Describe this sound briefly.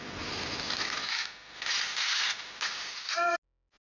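Aggressive inline skates on concrete: several sharp clacks from landings and a longer scraping grind along a ledge.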